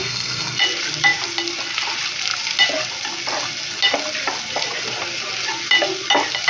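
Chopped onion sizzling as it fries in hot oil with a tempering of mustard seeds, cumin, curry leaves and garlic. A metal spoon stirs it, scraping and clinking against the pot several times.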